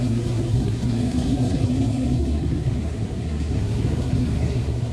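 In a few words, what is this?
car engine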